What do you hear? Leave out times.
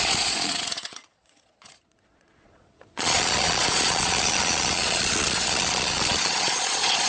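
Nitto Kohki electric needle gun hammering rust and scale off a steel boat deck. It runs in three bursts.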